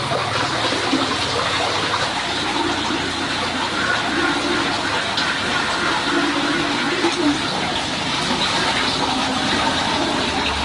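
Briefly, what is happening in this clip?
Steady rush of running water, with short low bird calls now and then.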